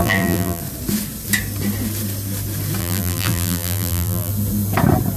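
Peeled green cooking bananas (matoke) dropped one by one into a large aluminium pot, each landing with a knock, the first two with a short metallic ring. A steady low hum starts about one and a half seconds in.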